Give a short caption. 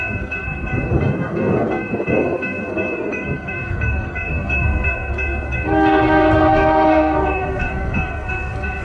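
Union Pacific freight locomotive's air horn sounding for a grade crossing.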